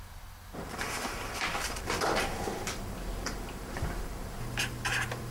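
Scattered light clicks and taps of small objects being handled, with one sharper knock about two seconds in and a quick run of clicks near the end.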